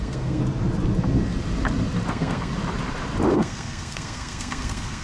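Excavator running on a construction site: a steady rumble with scattered knocks and one louder burst about three seconds in.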